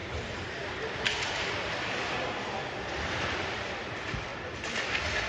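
Ice hockey skate blades scraping and carving across rink ice, with a sharp click about a second in.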